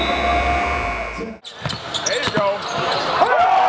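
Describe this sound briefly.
Basketball game sound in a gym: the ball bouncing on the hardwood, with players' and spectators' voices echoing in the hall.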